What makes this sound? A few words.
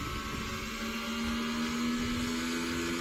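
RC helicopter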